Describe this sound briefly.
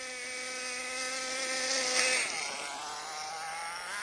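HPI MT2 nitro RC stadium truck's small glow-fuel engine buzzing at a high pitch as the truck drives around, revving up and easing off again and again with the throttle.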